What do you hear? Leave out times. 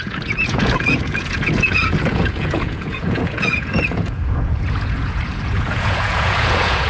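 Footsteps and kayak trolley wheels crunching over a shingle beach, with birds calling over them.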